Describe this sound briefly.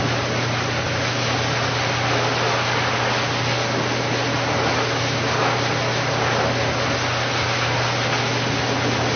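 Pet grooming blower dryer running steadily: a loud, even rush of air from the hose nozzle over a constant low motor hum.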